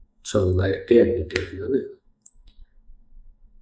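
A man lecturing in Tamil speaks for about two seconds and then breaks off. A few faint clicks follow in the pause.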